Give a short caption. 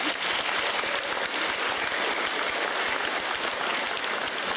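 Audience of schoolchildren applauding: many hands clapping at once, starting suddenly just after the story ends and continuing steadily.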